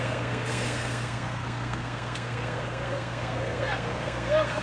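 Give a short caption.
A heavy truck engine, most likely a fire engine's diesel, running steadily with a constant low hum, under faint distant voices.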